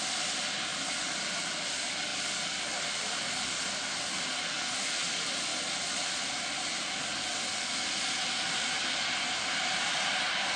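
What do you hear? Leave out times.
Small gas turbine of a scale EC-145 model helicopter running with a steady whine over the rotor's whoosh, growing gradually louder as the model lifts off and hovers low.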